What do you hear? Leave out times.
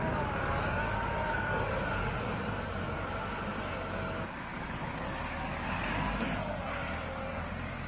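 Diesel tractor engines running hard under load as tractors pull a loaded sugarcane trolley out of deep mud.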